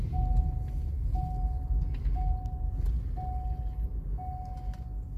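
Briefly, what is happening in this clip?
Ford F250 pickup engine idling, heard from inside the cab as a steady low rumble.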